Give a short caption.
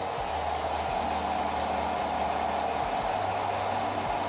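Handheld hair dryer running steadily on hair: an even, unbroken rushing blow.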